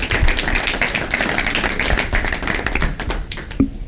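Small audience applauding, dying away about three and a half seconds in, followed by a single knock.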